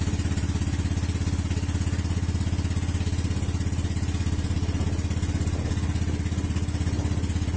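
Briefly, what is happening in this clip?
Bangka outrigger boat's engine running steadily underway, a loud, even low drone.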